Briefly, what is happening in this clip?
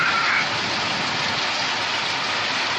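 Heavy rain pouring steadily onto the street and pavement, a dense even hiss.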